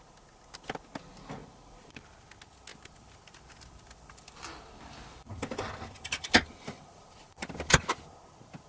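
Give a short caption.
Craft knife cutting a thin wooden strip into small squares against a plywood board: faint scraping strokes.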